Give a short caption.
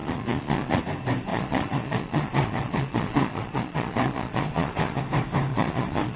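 Alco 0-6-0 steam locomotive running at speed, its exhaust beating fast and even.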